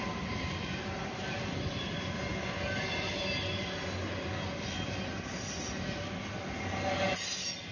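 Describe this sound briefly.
Double-stack intermodal freight train's well cars rolling past, a steady rumble of steel wheels on rail with high-pitched wheel squeal.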